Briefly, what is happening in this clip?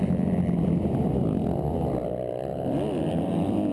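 A 250 cc four-stroke motocross bike's engine heard from on board, loud throughout. The revs climb and drop back again and again as the throttle is worked and the gears change around the track.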